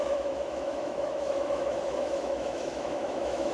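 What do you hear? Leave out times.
Brasília Metro série 1000 electric train running through a tunnel, heard from inside the car.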